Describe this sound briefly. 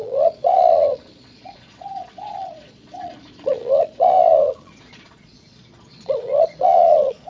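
Spotted dove cooing.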